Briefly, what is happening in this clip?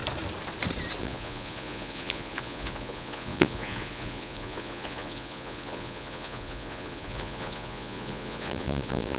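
Rain falling.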